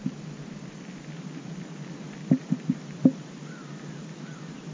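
Four quick, dull knocks close together about two and a half seconds in, over a faint steady low hum, with a few faint short chirps near the end.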